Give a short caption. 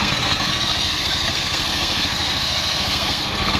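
Single-cylinder stationary diesel engine running steadily, belt-driving a homemade circular saw that rips through coconut-palm timber.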